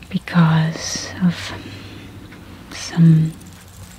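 A woman speaking in a soft whisper close to the microphones: a phrase about half a second in and a shorter one near three seconds in.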